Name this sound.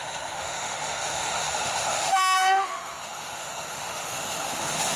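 diesel locomotive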